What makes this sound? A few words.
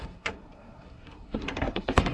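roof vent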